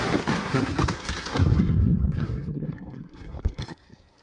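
Water rushing and wind buffeting the microphone during a ride down a water-park slide, with a heavier low rumble about one and a half seconds in. The sound then drops away to a much quieter level with a few knocks.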